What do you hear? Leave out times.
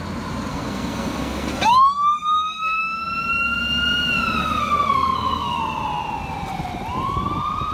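Fire engine's engine running.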